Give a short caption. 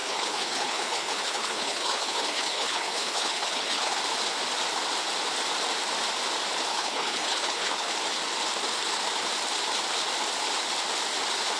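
Muddy floodwater rushing down a flooded street in a steady, loud, unbroken rush of water.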